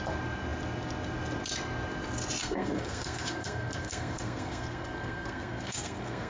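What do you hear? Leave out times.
Strips of heat-proof aluminium foil tape being cut, peeled and pressed onto a circuit board: scattered snips, clicks and crinkles, with a few sharper snaps.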